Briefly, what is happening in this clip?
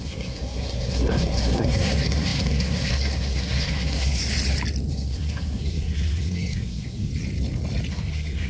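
Muffled handling noise from a covered phone microphone.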